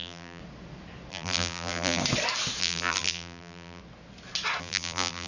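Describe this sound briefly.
Two pit bulls play-fighting, with rough growling and snarling in about four bouts separated by short pauses.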